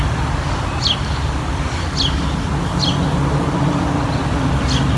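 A bird calling outdoors: short, high, downward-sliding chirps, about one a second, over a steady low rumble.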